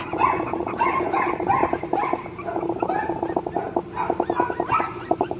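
Yorkshire terrier puppies whimpering: short, high calls repeated about twice a second.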